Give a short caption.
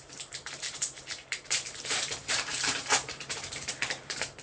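A baseball card pack being opened by hand.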